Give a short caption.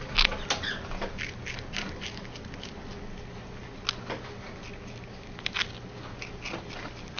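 Prairie dog gnawing a graham cracker: many short, crisp crunches and nibbles at an irregular pace, a few louder than the rest.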